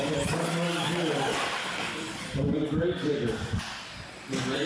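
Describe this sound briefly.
Radio-controlled monster trucks racing on a concrete floor: electric motors whining with a high pitch that rises as they accelerate, plus tyre and drivetrain noise.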